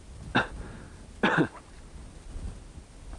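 A person coughing twice, short bursts about a second apart, over a low wind rumble on the microphone.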